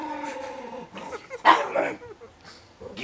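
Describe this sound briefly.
A poodle growling as it plays with a rubber toy, in several separate stretches.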